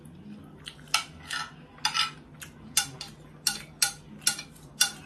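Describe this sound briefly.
Metal spoon clinking and scraping against a plate, about a dozen sharp taps at uneven intervals as it cuts into a hamburger patty and rice, over a steady low hum.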